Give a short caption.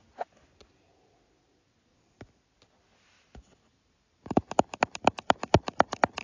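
A few single taps on a tablet touchscreen.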